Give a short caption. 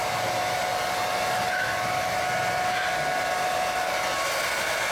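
Handheld hair dryer running steadily while drying a dog's coat: a constant rush of air with a steady whine.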